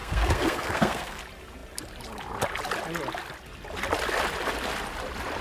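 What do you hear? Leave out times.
A big hooked cubera snapper splashing and thrashing at the water's surface beside the boat as it is hauled in.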